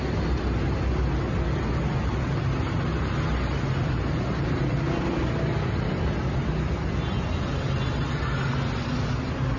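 Steady street traffic: cars passing at low speed, a continuous rumble of engines and tyres.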